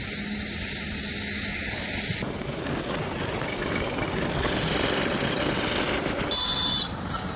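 Steady road noise of a vehicle travelling along a road, heard from on board. The noise shifts in character about two and a half seconds in, and a brief high-pitched tone sounds near the end.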